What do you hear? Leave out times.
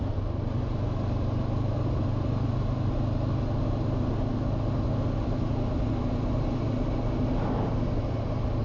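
Honda CB500F's parallel-twin engine running steadily while the motorcycle cruises, over a steady rush of wind and road noise.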